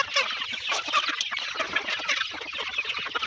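A flock of chickens clucking and calling continuously, many short overlapping calls at once.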